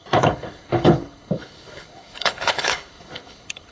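Handling of a cordless drill while a battery pack is slid on and clicked into place: a run of sharp plastic clicks and knocks, the loudest about three seconds in.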